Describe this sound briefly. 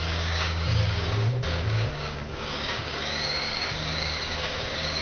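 Electric motor of a battery-powered 1/10-scale RC drift car whining, its pitch repeatedly dropping and rising again as the throttle is eased and opened, over a low uneven rumble.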